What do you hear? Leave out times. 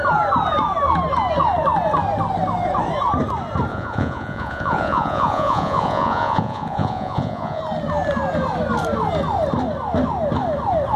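Two emergency-vehicle sirens sound at once.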